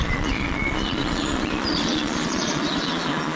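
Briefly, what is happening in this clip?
Outdoor street ambience: birds chirping over a steady background of distant traffic noise.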